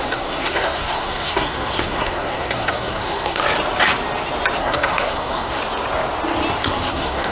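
A wooden whirligig turning, its paddler mechanism and propeller giving irregular light clicks and knocks, with one sharper click about three and a half seconds in. Faint bird chirps in the background.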